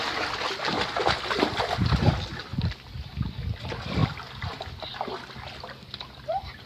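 Water splashing and sloshing in a shallow inflatable paddling pool as a person jumps in and moves about, with a few low thumps about two and four seconds in, the splashing dying down toward the end.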